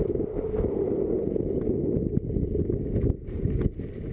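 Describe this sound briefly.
Downhill mountain bike descending a rough gravel track at speed.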